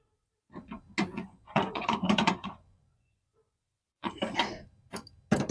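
A wrench working the flare nut on an air conditioner outdoor unit's brass service valve, tightening it: rapid metallic clicking and rattling in two spells, the first about half a second in, the second near the end.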